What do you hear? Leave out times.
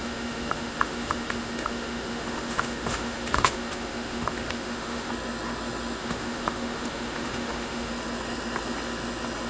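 A young horse's hooves clicking lightly and irregularly on a concrete walk, over a steady low hum.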